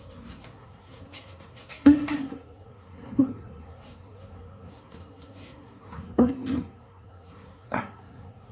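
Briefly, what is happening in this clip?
About half a dozen irregular knocks and clunks as plastic plant pots and hollow concrete blocks are handled, shifted and set down, with a steady high chirring of crickets underneath.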